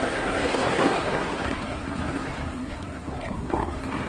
Soundscapes > Nature
AMBIENCE-EXTERIOR-BEACH-WAVES-ROCKS-4824
Beach ambience recorded in Saint-Raphaël, France Smallwaves crashing on the beach's rocks, boulders. Recorded with a tascam DR40.
field-recording, Mediterranean, nature, seaside, shore